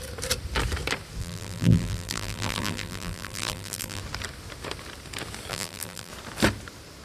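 Plastic zip-lock bags crinkling and rustling as they are handled and opened, with scattered small clicks. There is a dull thump about one and a half seconds in and a sharp click near the end.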